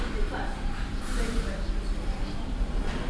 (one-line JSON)
{"title": "bensberg, overather straße, construction market, door bells", "date": "2009-07-06 01:55:00", "description": "soundmap nrw: social ambiences/ listen to the people in & outdoor topographic field recordings", "latitude": "50.96", "longitude": "7.19", "altitude": "190", "timezone": "Europe/Berlin"}